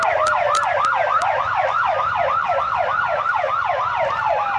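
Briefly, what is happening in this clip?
Several police motorcycle sirens sounding at once, slow rising-and-falling wails overlapping a fast repeating yelp.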